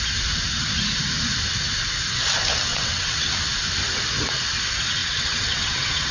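Steady faint hiss, with a brief short sound about two seconds in and a smaller one just after.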